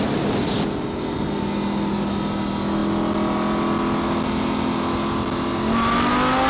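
Lamborghini Gallardo's V10 engine running steadily while cruising, then revving up with a quick rise in pitch as it accelerates about six seconds in.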